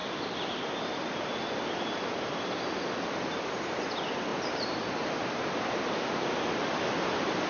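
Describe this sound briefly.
Steady rush of running water that grows gradually louder, with birds chirping over it through the first two-thirds.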